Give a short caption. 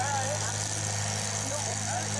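Farm tractor engine running steadily under load during a tractor pull.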